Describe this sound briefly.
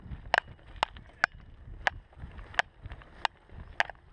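Mountain bike ridden over a rough dirt trail.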